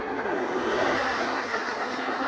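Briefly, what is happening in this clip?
Road traffic passing close by.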